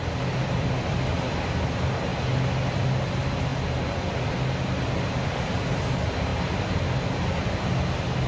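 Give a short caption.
Spray gun hissing as it atomises waterborne basecoat in two passes.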